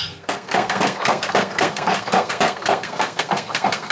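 Blacksmith's hand hammer striking red-hot iron on an anvil: a fast, even run of ringing metallic strikes, several a second, starting about half a second in.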